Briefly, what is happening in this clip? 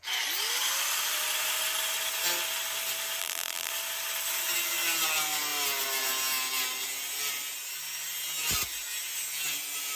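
Corded angle grinder cutting through a school bus's steel wall sheeting. The motor whines up to speed, and its pitch sags each time the disc bites into the metal.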